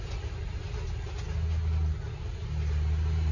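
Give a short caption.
Heavy truck's Cummins ISM diesel engine running steadily with a deep rumble, its pitch rising and falling a little as it pulls.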